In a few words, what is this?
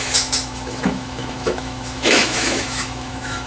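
handling noise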